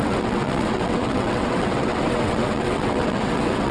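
A steady, even hiss of background noise, with no distinct events.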